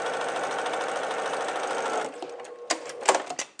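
Baby Lock Accomplish sewing machine stitching a seam at a steady fast rate, stopping a little over two seconds in. A few sharp clicks follow near the end.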